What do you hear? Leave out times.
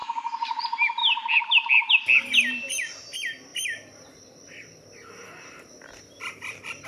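A steady tone with a rapid run of chirps opens.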